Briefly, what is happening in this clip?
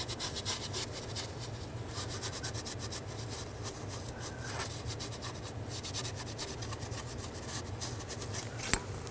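A rag rubbing and wiping across the engine's intake gasket surface to clear off old gasket material.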